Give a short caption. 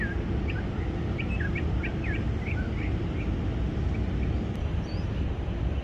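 Outdoor ambience.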